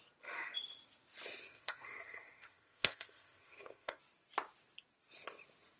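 Scattered sharp taps and slaps of hands meeting each other and brushing the shirt while signing in sign language, the loudest a little past two and a half seconds in, with soft breathy mouth noises and lip smacks in between.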